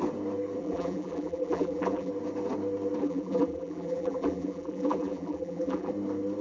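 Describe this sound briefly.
Hoover Optima OPH714D washing machine's drum motor turning the drum in a main-wash tumble.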